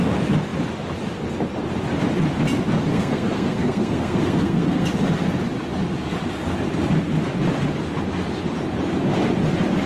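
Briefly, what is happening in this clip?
Freight cars (covered hoppers and tank cars) rolling past at close range: a steady low rumble with the clickety-clack of wheels over rail joints.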